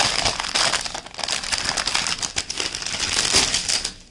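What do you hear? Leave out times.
Plastic packets of diamond painting drills crinkling as they are handled.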